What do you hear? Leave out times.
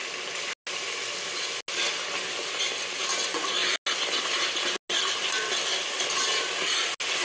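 Tomato-and-spice masala sizzling as it fries in mustard oil, with a steel ladle stirring and scraping the pot; the masala is being bhuna'd until well roasted.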